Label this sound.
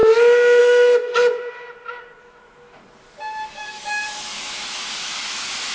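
steam locomotive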